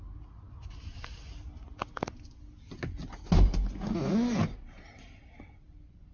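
Front seat of a Porsche 911 (996) being worked by hand: a few light clicks, then a sharp knock about three and a half seconds in, followed by about a second of creaking with a wavering pitch as the seatback is released and tipped forward.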